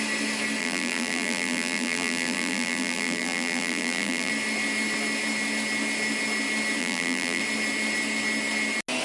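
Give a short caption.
Electric stand mixer running steadily with a whining motor as it whips a thick ice-cream mixture in a stainless steel bowl.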